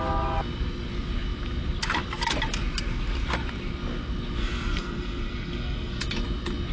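Scattered sharp metallic clicks and clinks of hand tools being handled on metal, in small clusters, over a steady low hum. A horn with several tones sounding together cuts off just under half a second in.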